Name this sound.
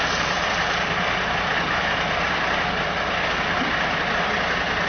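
fire engine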